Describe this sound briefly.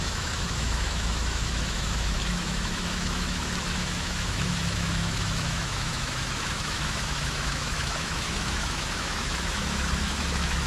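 Running water with a low rumble underneath, steady and continuous.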